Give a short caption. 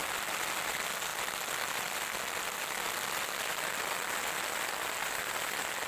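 Steady rain falling, drops pattering on leaves.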